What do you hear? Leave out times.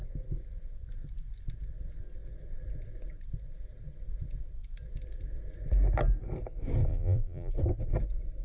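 Water rumbling and gurgling around an underwater camera, muffled and low.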